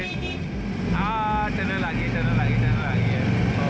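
Miniature ride-on diesel train running along its track, a steady low rumble, with a man's voice calling out over it about a second in.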